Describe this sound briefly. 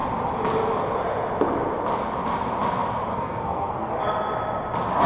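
Racquetball rally: the rubber ball cracking off racquets and off the front wall, side walls and floor at irregular intervals, each hit ringing in the enclosed court.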